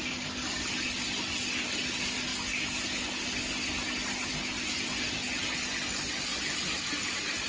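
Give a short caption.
Water running steadily into a koi fry tank, an even splashing flow with a low steady hum beneath it.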